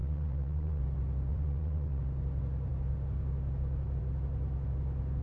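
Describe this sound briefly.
Semi-truck's diesel engine running at a steady cruise with tyre and road noise, heard from inside the cab: a steady low drone.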